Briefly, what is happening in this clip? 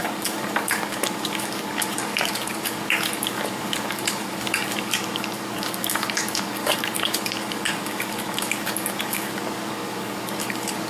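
Siamese cat chewing and crunching a meadow vole.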